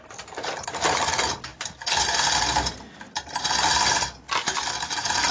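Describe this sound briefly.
Manual chain hoist (chain block) lowering an engine.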